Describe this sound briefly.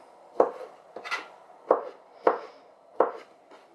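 Kitchen knife cutting boiled carrots on a plastic cutting board.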